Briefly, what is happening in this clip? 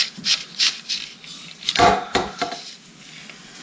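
Pleated caravan blind and its aluminium bottom rail being handled while the cord is threaded back through.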